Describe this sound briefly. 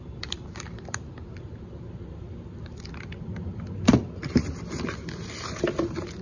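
Cardboard box and plastic bag being handled: rustling and crinkling with several sharp knocks.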